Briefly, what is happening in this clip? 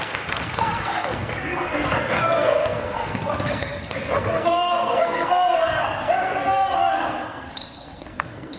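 Basketball being dribbled on a hardwood gym floor, repeated sharp bounces, among spectators' voices and shouts ringing in the hall.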